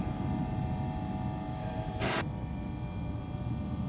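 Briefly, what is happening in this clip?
Steady mechanical hum with several held tones, broken by loud hissing bursts.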